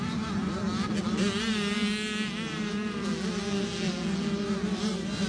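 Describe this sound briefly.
Motocross bike engines running: a steady low drone.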